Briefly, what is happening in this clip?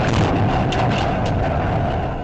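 Road and wind noise from the recording car approaching a level-crossing crash.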